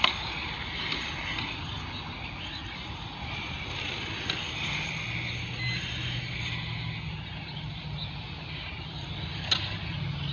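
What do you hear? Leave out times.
Serpent Project 4X electric RC touring car lapping, its brushless motor whining, rising and falling in pitch with the throttle, with a few sharp clicks.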